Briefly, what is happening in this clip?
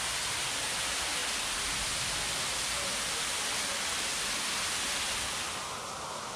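Artificial waterfalls pouring into a hot-spring pool: a steady, loud rush of splashing water.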